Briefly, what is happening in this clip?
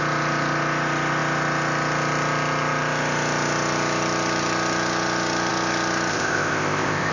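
Gas pressure washer engine running steadily under load, with the hiss of high-pressure water spraying inside a rotary surface cleaner as it is pushed across concrete.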